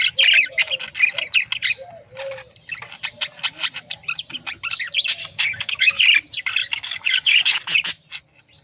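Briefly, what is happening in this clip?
Budgerigars chattering, in bursts of rapid warbling chirps and squawks.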